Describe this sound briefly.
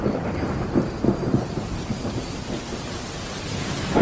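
Steady rain with rumbling thunder.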